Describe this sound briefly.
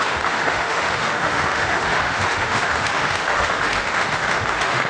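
A room full of people applauding: dense, steady clapping.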